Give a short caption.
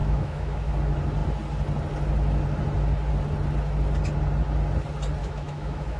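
Tugboat's diesel engine running steadily, a constant low drone with a deep rumble under it.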